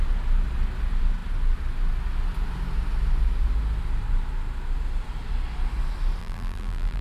cologne, autobahnabfahrt - innere kanalstrasse, im verkehr
abfahrt von der a 57 nach köln nord - stauverkehr vor der ampel - nachmittags - parallel stadtauswärts fahrende fahrzeuge - das quietschen eines zu schnellen pkw in der kurve - streckenaufnahme teil 02
soundmap nrw: social ambiences/ listen to the people - in & outdoor nearfield recordings